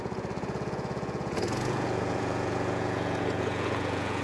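Hayter 41 lawn mower's petrol engine idling with an even, lumpy beat. About one and a half seconds in it picks up, with a short click, to a steady higher running speed.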